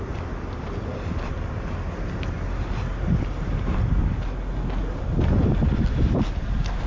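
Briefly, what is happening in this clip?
Wind buffeting the microphone.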